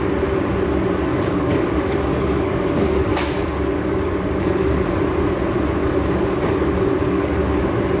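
Hot oil and rendered mutton fat sizzling steadily in a large metal cooking pot as pieces of mutton are dropped in, over a steady low rushing noise.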